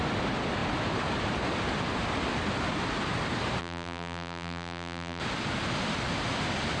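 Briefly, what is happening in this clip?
Loud, steady rush of waterfall white water tumbling over rock slabs.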